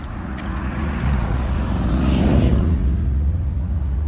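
Car engine and road noise heard from inside the cabin while driving, a low rumble that grows louder through the middle of the clip.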